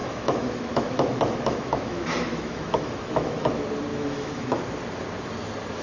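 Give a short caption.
Stylus tapping and clicking on a tablet screen during handwriting.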